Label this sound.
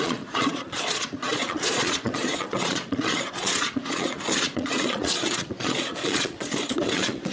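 hand plane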